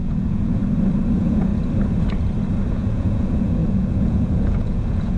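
Steady low rumble of a vehicle, an even noise with no clear tone.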